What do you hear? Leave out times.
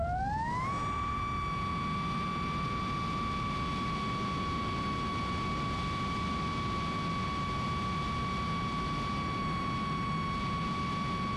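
Brushless motors and propellers of an iFlight Nazgul5 Evoque 5-inch FPV quadcopter whining in flight.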